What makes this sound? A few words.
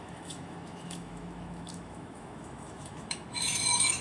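dishes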